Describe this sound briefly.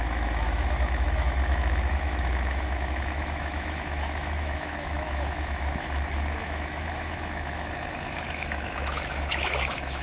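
Model air boat's small electric motor running steadily as it spins the plastic propeller, with a low wind rumble on the microphone.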